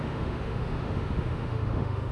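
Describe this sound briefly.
Motor scooter engine and road rush while riding, the scooter slowing down.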